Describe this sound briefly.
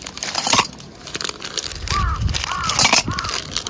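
Ice cubes clicking and crackling in cups as a drink is poured from a plastic bottle over them.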